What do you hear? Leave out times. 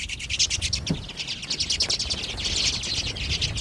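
A flock of redpolls twittering and chattering at close range, a dense run of rapid high calls that swells and eases with short lulls.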